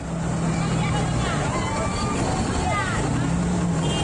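A large truck's engine running steadily close by, amid road traffic noise, with people's raised voices in the background.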